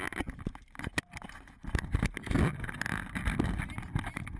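Wind rushing hard over the microphone of a camera carried by a zip-line rider, with irregular knocks and rubbing from the camera being jostled.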